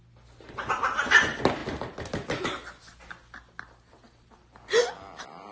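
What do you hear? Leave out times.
Two house cats in a sudden brief fight.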